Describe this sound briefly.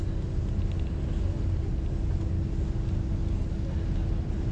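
Long-distance coach bus running steadily down a highway, heard from inside the cabin: an even low drone of engine and road noise with a constant hum, unchanging throughout.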